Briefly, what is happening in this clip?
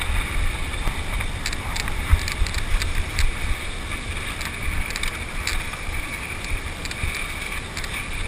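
Wind buffeting the microphone of a camera riding along on a mountain bike, over a low rumble and frequent knocks as the bike rolls over rough dirt singletrack.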